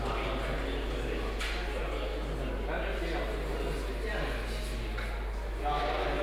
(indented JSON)
{
  "title": "Power Station of Art, Shanghai - Works erection test",
  "date": "2013-12-02 16:27:00",
  "description": "Voice conversations between staff, Construction workers are arranged exhibition, the third floor, Binaural recording, Zoom H6+ Soundman OKM II (Power Station of Art 20131202-3)",
  "latitude": "31.20",
  "longitude": "121.49",
  "altitude": "16",
  "timezone": "Asia/Shanghai"
}